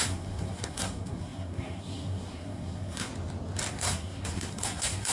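A plastic 3x3 speed cube being turned by hand, its layers clicking in quick, irregular runs, with a quieter lull of about two seconds partway through.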